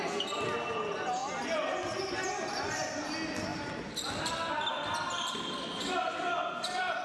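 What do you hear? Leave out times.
Basketball game sounds in a large gym hall: a ball bouncing on the court amid players' and spectators' voices calling out, all with the hall's echo.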